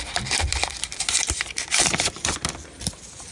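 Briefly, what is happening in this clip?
Foil wrapper of a Pokémon booster pack crinkling and crackling as it is handled and cut open across the top with scissors.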